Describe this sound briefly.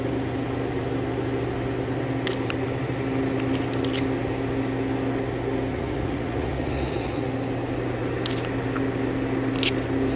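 Steady low electrical hum, like a fan or appliance running in the room, with a few faint light clicks scattered through it, such as a metal pick tapping the hub's bearing seal.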